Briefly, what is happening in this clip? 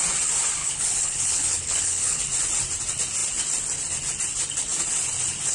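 Plastic-gloved hands squishing and pressing minced burger-patty mixture into a small steel bowl to mould it, with a few light knocks of the steel bowl.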